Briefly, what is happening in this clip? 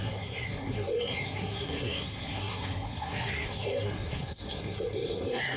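A crowd of caged zebra doves with wings flapping and fluttering, amid many short bird chirps and calls and a low steady hum underneath.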